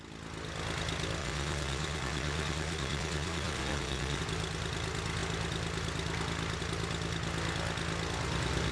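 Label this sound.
aircraft engine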